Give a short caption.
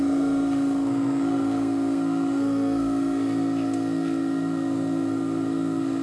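Steady electric hum from a running phone-screen separator machine, several pitches held together.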